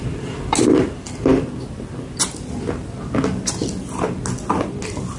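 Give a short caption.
A person biting into and chewing crunchy pieces of black clay close to the microphone.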